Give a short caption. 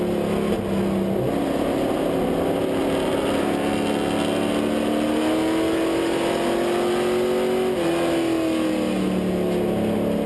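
Stock-car racing engine heard from inside the cockpit, running hard.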